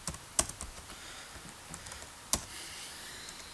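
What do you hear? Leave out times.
Typing on a computer keyboard.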